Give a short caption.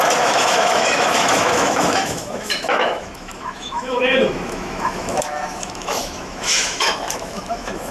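Clay roof tiles clattering, cracking and scraping against a metal tank as it is hoisted up out of the roof.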